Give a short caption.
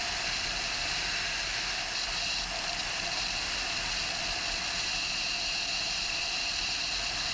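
Sportbike at steady highway cruising speed: a constant engine drone under heavy wind rush on the microphone, with no change in throttle.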